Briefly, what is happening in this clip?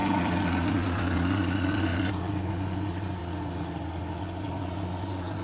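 Portable thermal fogging machine running continuously with a loud, steady, low-pitched drone while it sprays insecticide fog.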